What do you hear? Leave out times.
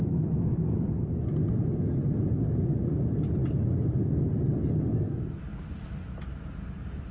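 Steady low rumble inside the cabin of a Boeing 787-9 airliner, the noise of the aircraft's engines and motion heard through the fuselage.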